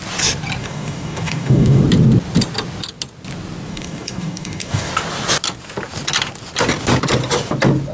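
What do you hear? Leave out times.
Workshop handling sounds: a long run of small clicks, taps and light metallic clatter, like tools and car parts being picked up and set down.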